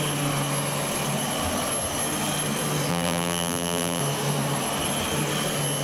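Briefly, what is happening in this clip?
Dyson DC15 The Ball upright bagless vacuum cleaner running steadily on carpet: a high whine over rushing air, with a low hum that fades and comes back several times as it is pushed about.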